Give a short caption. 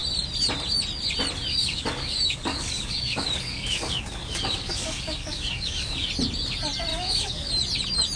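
Chickens clucking now and then over a constant din of rapid, high-pitched chirping, with a few short clicks.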